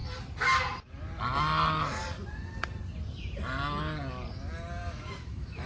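Domestic geese honking: a short honk, a sudden cut about a second in, then two longer, wavering honks.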